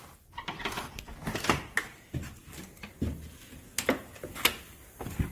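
A door being worked by hand: a string of sharp knocks and clicks from the door, its latch and frame, about eight over a few seconds.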